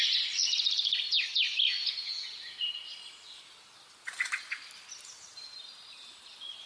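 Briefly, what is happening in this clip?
Wild songbirds singing in woodland: a string of high chirps and warbled phrases.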